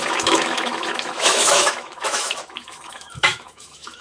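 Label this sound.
boiling curry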